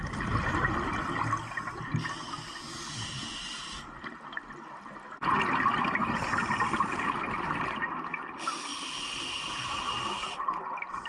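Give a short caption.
Scuba diver breathing through a regulator, heard underwater: four long rushes of exhaled bubbles, each followed a moment later by a shorter, higher hiss.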